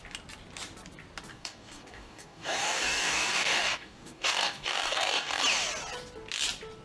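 Parkside cordless drill/driver's motor spinning up at low speed, running for about a second and winding down. It is followed by several loud rattling bursts as the chuck is worked on a freshly fitted bit.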